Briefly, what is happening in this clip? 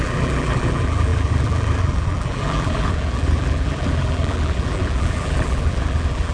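KTM 390 Adventure's single-cylinder engine running steadily under a constant rushing noise, with no clear changes in pitch.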